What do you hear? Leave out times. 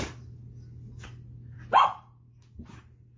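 Samoyed puppy barking at a cat.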